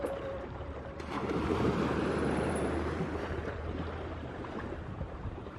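Calm sea water lapping and washing in the shallows at the shoreline, with some wind on the microphone. The washing swells about a second in, then eases.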